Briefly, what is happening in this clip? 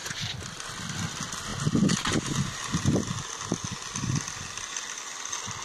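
Toy remote-control car's small electric motor and plastic gears whirring as it drives over gritty tarmac.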